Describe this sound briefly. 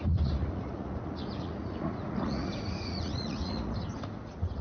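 Birds calling outdoors: scattered short high chirps.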